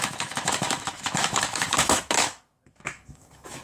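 Handling noise from a DVD case being gripped, turned and moved over a wooden floor: a fast run of plastic clicks and scrapes that stops about two and a half seconds in, then a few faint taps.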